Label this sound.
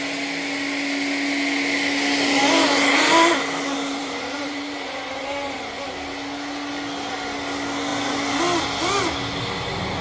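RC hovercraft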